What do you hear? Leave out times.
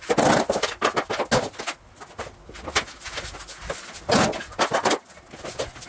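Vinyl plank flooring being laid: scattered knocks, taps and clicks of planks and hand tools on the floor.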